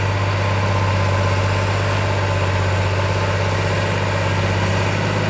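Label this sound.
tractor engine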